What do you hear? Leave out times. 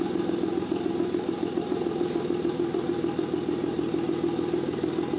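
Toyota Supra's twin-turbo 2JZ-GTE straight-six idling steadily on a cold start, heard at the tip of an HKS carbon titanium catback exhaust.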